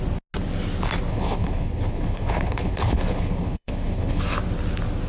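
Light handling noises on a wooden floor: a tap about a second in and a sharper double knock around three seconds, over a low steady room hum. The sound cuts out completely three times for a split second.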